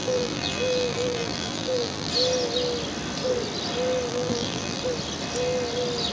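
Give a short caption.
Outdoor nature ambience: scattered high bird chirps over a steady hiss.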